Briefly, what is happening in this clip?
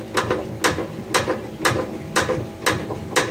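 Hand screwdriver turning screws into a desk panel.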